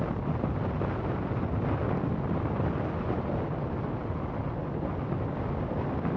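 Steady low rushing noise of wind and ride noise aboard a Palm Springs Aerial Tramway cabin moving along its cables, even throughout with no distinct tones or knocks.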